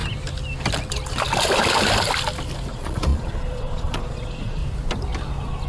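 A hooked bass splashing at the surface beside a small boat for about a second, with scattered light knocks and clicks around it.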